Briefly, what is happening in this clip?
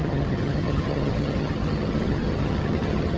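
Interior sound of a 1999 Volvo B10L low-floor bus driving: the rear-mounted engine runs under a steady low rumble, its note rising and falling a few times as the bus picks up and eases off speed, with road and body noise in the cabin.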